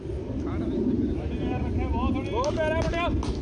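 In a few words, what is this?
voices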